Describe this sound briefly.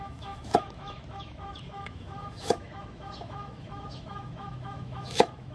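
A steel cleaver chopping a carrot on a thick wooden chopping block.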